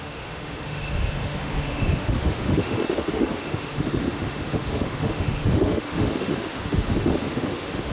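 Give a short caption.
A vehicle engine running, with road and wind noise.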